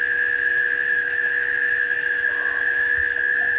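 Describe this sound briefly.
Night chorus of frogs and insects.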